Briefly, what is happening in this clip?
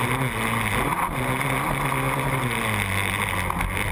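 KTM 450 SX quad's single-cylinder four-stroke engine revving hard and falling off over and over as it is ridden around a motocross track, heard from a camera on the handlebars.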